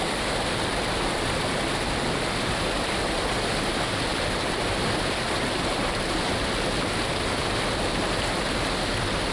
種瓜坑溪, 埔里鎮成功里 - Stream
Stream sound
Binaural recordings
Sony PCM D100+ Soundman OKM II
Puli Township, Nantou County, Taiwan, 19 April